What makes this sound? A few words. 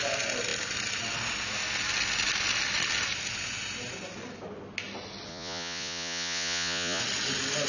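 robot motor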